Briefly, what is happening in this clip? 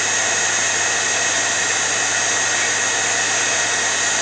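Handheld electric heat gun blowing hot air, running steadily: an even hiss with a faint steady whine.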